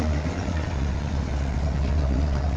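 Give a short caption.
Road traffic going by close at hand: heavy diesel trucks and a pickup with a steady low engine and tyre rumble.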